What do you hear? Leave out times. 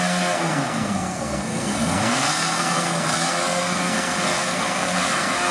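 Engine of a tube-frame off-road trial special 4x4 crawling up a rock section.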